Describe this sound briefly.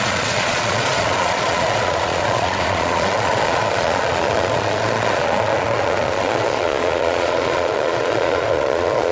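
Airbus C295's twin PW127G turboprop engines and propellers running loud on the landing roll.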